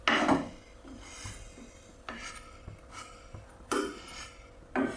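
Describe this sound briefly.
A spoon rasping against the crisp, toasted crust of a sandwich in a non-stick frying pan.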